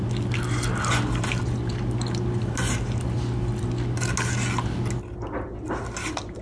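A ladle stirring and pressing thick chile purée through a stainless steel mesh strainer: soft wet squishing and scraping, with small clicks of metal against the mesh. A steady low hum runs underneath and stops about five seconds in.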